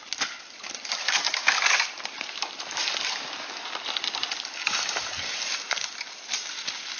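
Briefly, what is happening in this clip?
Branches of a freshly cut sapling rustling and crunching.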